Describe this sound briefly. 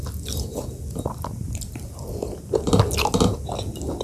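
Close-miked chewing of pabda fish by hand, with many small, quick wet clicks and soft mouth noises.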